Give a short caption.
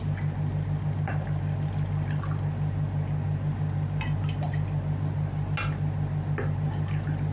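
Pickling vinegar ladled from a stainless steel pot into glass jars of sliced young ginger, pouring and dripping, with a few sharp clinks of the ladle on glass and metal. A steady low hum sits underneath.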